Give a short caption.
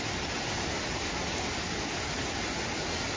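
Steady rush of a shallow stream running over rocks.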